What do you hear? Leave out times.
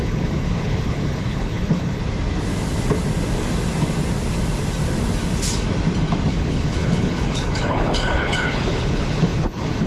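ÖBB Railjet passenger train running on the rails as it picks up speed, a steady low rumble of wheels and running gear.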